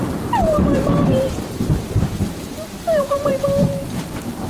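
Thunder and rain: a sudden clap at the start rolling into a heavy rumble that swells about a second in, over steady rain. Two drawn-out whimpering cries that fall in pitch come through, about a second in and again about three seconds in.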